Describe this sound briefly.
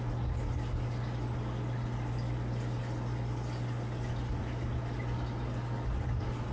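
Aquarium pump running: a steady low hum with trickling water.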